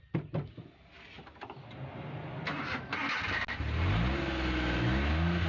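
Suzuki Multicab F6's small three-cylinder petrol engine being started: a couple of clicks, cranking, then it catches about three seconds in. It revs up and settles into steady running, with a small dip in speed. It now runs because the leaking fuel hose that kept the fuel pump from drawing petrol has been replaced.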